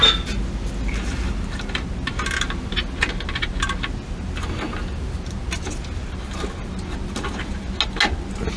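Small clicks and rattles of hands handling a gas water heater's control valve and its sensor wiring, with a sharp double click, the loudest sound, a little past seven and a half seconds in.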